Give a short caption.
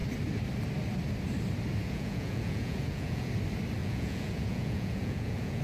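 Steady loud rushing noise outdoors.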